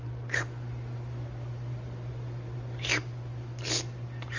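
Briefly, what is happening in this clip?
A person making short wet slurping noises with the mouth, the sound of a cat licking itself, about nine in all.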